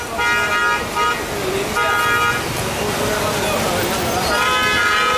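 Motorcycle horns honking in slow, crowded traffic: four separate toots, the last about a second long, over the steady noise of a busy street with people talking.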